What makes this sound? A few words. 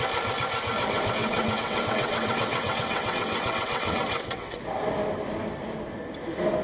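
engine starter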